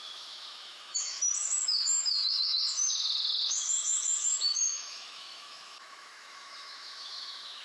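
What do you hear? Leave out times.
A small songbird sings in two bursts of quick, high, trilling notes over a faint steady background hiss.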